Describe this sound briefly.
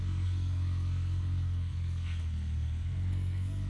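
An engine running steadily with a low hum.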